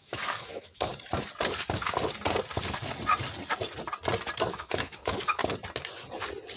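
Wooden turning stick knocking and scraping against a metal pot as thick fufu dough is stirred hard. A few scattered knocks at first, then a fast, uneven clatter from about half a second in.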